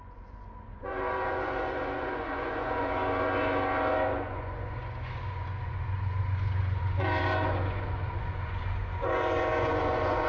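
Diesel locomotive air horn sounding a long blast, a short one, and another long one, over the steady low rumble of the passing train.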